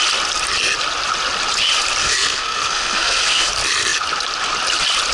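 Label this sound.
water splashing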